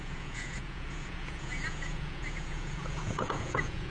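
Steady low hum inside a car cabin with its climate control running, then three short sharp clicks close together about three and a half seconds in.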